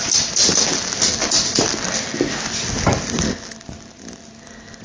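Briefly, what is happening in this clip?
Miniature pinschers scrambling about on a fabric sofa.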